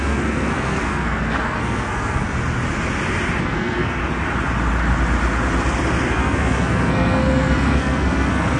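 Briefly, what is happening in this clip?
Steady roar of motorway traffic, the tyre and engine noise of cars passing at speed, with a deeper rumble swelling up several times as vehicles go by.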